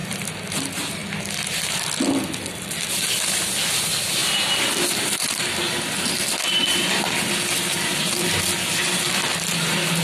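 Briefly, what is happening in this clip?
Plastic bubble wrap crinkling and crackling as it is handled and cut open with a utility knife, with scattered sharp snaps throughout.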